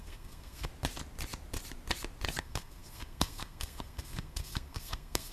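Tarot cards being shuffled by hand: a quick, irregular run of card flicks and slaps starting about a second in.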